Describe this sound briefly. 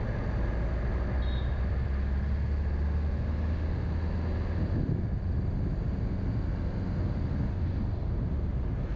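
Car driving along a road, with steady engine and road noise and a deep rumble underneath.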